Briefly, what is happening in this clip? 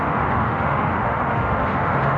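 Steady roar of road traffic from a nearby highway, without a break.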